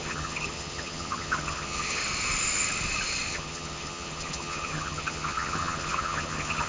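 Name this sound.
scuba bubbles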